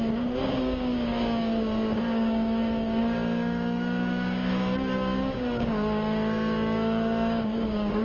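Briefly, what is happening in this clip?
Honda Civic EG6's standard B16A DOHC VTEC inline-four engine at full effort, heard inside the cabin. Its pitch climbs slowly and drops sharply several times as the driver changes gear and lifts for corners.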